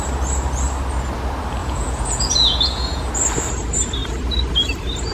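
Small woodland birds calling: a string of short, high chirps, with a more varied call about two and a half seconds in, over a low steady rumble.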